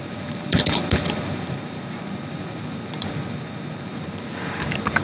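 Sharp clicks of a computer mouse and keyboard: a quick run of about five about half a second in, a pair a little after halfway, and another short run near the end.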